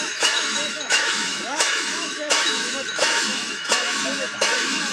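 Metal cymbals clashed in a steady beat, about three strikes every two seconds, each clash ringing on into the next, keeping time for a Rai ritual dance.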